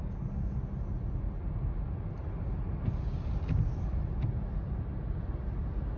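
Steady low rumble of a car driving slowly on a wet road, heard from inside the cabin: engine and tyre noise on the rain-slicked pavement.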